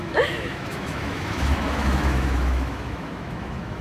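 A motor vehicle passing on the street: a low rumble swells about one and a half seconds in and fades just before three seconds, over steady street noise. A brief voice sounds near the start.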